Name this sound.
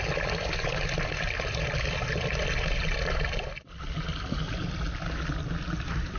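stream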